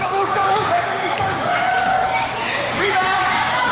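A basketball being dribbled on a hardwood gym floor, with shoes squeaking on the court and voices in an echoing gymnasium.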